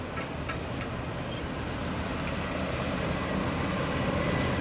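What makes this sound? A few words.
dump truck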